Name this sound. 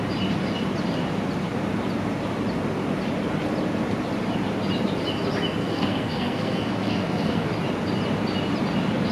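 outdoor ambience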